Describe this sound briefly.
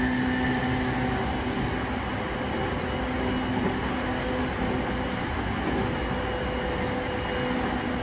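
Running noise of a JR E231-0 series train, heard from inside a motor car.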